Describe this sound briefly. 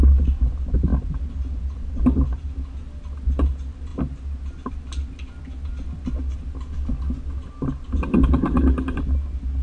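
A child's push tricycle rolling across the floor: a steady low rumble with scattered knocks and rattles, picked up through a camera mounted on its handlebar.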